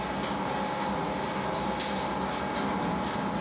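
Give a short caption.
Camber straightening machine for thin steel and aluminium strip running steadily: its electric motor and row of straightening rollers make a continuous loud mechanical noise with a constant high whine.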